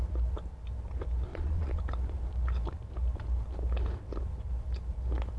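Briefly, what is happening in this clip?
A person chewing a mouthful of fried plantain with the mouth closed, close to the microphone: a steady run of small, irregular mouth clicks over a steady low hum.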